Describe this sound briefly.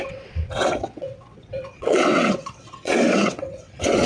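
Camel being milked by hand into a steel pail.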